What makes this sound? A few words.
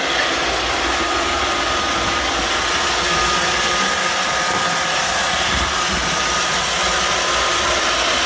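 robot vacuum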